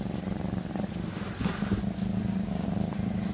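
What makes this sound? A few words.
cat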